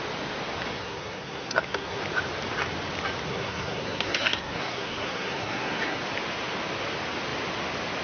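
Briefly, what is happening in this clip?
Steady rush of running water, like a nearby stream.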